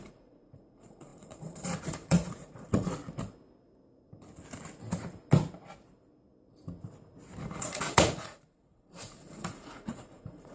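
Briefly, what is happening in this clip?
A cardboard shipping box being opened by hand: a blade slicing through packing tape, and the cardboard flaps rustling, scraping and knocking as they are pulled apart, in irregular bursts with sharp clicks.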